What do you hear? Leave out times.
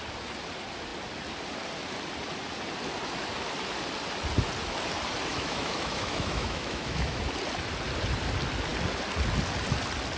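Creek water running steadily.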